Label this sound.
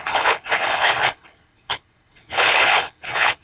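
plastic packaging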